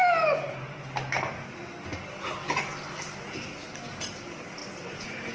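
A child's brief voice falling in pitch, then a few light clicks and taps of a jar, a knife and a plastic plate on the kitchen counter as a pancake is spread with topping.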